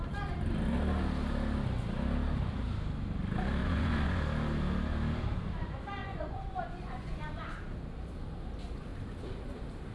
健康黃昏市場, South Dist., Taichung City - Preparing for business
Preparing for business before the market